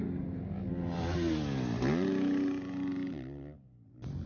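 Dirt bike engines revving hard, the pitch sweeping down and back up about two seconds in. The engine sound drops away briefly near the end before another loud burst.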